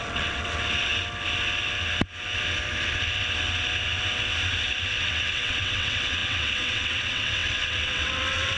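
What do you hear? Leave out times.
Motorcycle riding at highway speed: the engine drones with its pitch slowly rising and falling, under steady wind noise.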